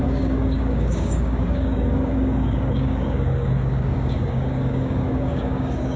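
A steady low mechanical hum with a few held droning tones that shift slightly in pitch, over a constant rumble.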